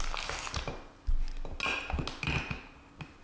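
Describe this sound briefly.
Hands handling plastic coin packaging: clear plastic bags crinkling, with several sharp plastic clicks and taps.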